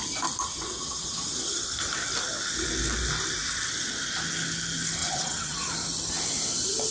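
Sprite poured from a plastic bottle over ice into a glass, then into a second glass: a faint, steady pouring and fizzing hiss, with a small clink or two about half a second in.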